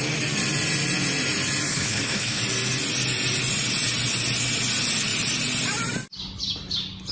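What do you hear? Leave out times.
Handheld angle grinder with an abrasive disc running steadily against the steel jaws of a pair of pliers.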